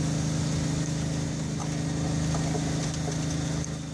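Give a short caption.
Small engine of a ride-on tourist train running with a steady hum, heard from an open passenger car.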